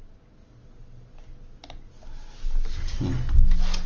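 A single click at a computer desk just before halfway, then a man's breathy exhale into the microphone with a short low hum of the voice near the end.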